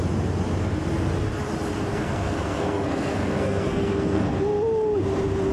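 Intercity coach buses in a convoy passing close on a bend, their engine and tyre noise loud and steady. A steady tone is held through most of it and briefly rises and falls near the end.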